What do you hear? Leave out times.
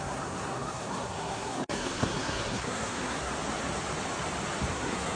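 Steady rushing noise of floodwater running through a street.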